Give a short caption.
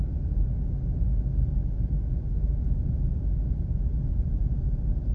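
Steady low rumble of a car driving slowly along city streets, heard from inside the cabin: engine and road noise with no sudden events.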